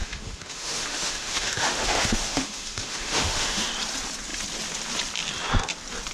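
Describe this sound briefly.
Grass and brush rustling and scraping as a Trek Fuel EX mountain bike is dragged and slid down a steep, overgrown slope, with a few sharp knocks of the bike against the ground.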